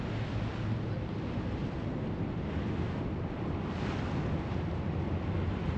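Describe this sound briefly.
Wind buffeting the microphone on the open deck of a moving ferry, with the wash of harbour water and a steady low rumble underneath.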